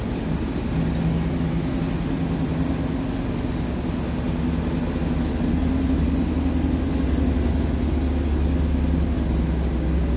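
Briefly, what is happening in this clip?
Vintage Mercedes-Benz estate car's engine idling with a steady, low, even hum.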